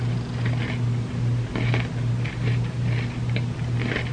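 Close-up chewing of a mint Oreo cookie: soft, irregular crunching and wet mouth sounds several times a second, over a steady low hum.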